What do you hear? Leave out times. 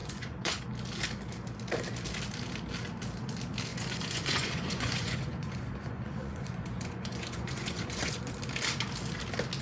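Plastic toy-train packaging crinkling and rustling as it is cut and pulled open, in several bouts, with a few sharp clicks and snaps between them.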